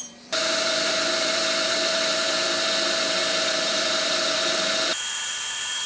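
Optimum MB4 mill-drill running a 10 mm end mill that cuts a 1 mm-deep counterbore into a cast bearing block, a steady machine whine with cutting noise. It starts abruptly about half a second in, and its pitch changes about five seconds in.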